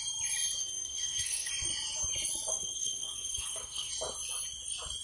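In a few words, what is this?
insects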